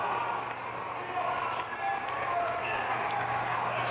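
Footsteps walking down a corridor, a few light taps about a second apart, over a steady low hum with faint voices in the background.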